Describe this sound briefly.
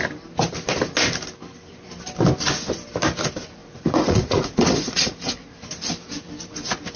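Cats scrabbling in and on a cardboard box.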